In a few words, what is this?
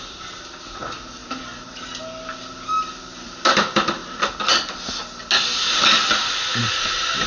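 train doors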